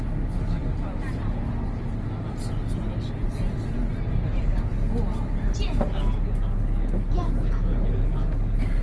中山區劍潭里, Taipei City - soundmap20121117
Conversation sound on the MRT, sony pcm d50+OKM2